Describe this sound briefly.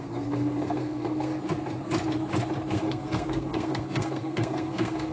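YOKO portable embroidery machine stitching a design, a rapid even ticking of the needle over the steady run of its motor, during a test run after servicing. After a short steady hum.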